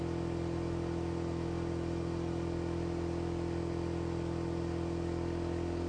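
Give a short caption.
DeltaHawk DHK180 jet-fuel diesel engine and propeller of a Cirrus SR20 droning steadily in flight, heard from inside the cabin: an even low hum with a light hiss of airflow.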